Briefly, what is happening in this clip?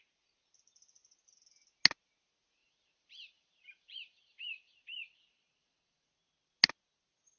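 Birds chirping and singing in short phrases and trills. Five sharp clicks.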